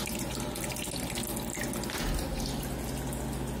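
Aquarium water faintly trickling and dripping, with a low steady hum underneath.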